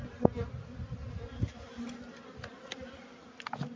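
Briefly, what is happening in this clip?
Honeybees buzzing steadily over an open hive.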